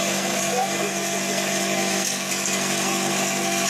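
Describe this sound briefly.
Leaf chopper-grinder machine running steadily with a constant hum, its blades shredding fresh green leaves and branches as they are fed in. The hum dips briefly a few times as the machine takes the load.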